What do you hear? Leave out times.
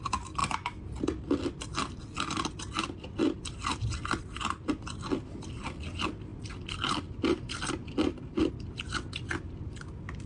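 Crushed ice being bitten and chewed close to the microphone.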